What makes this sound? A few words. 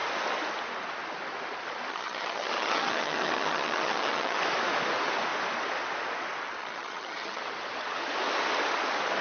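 sea waves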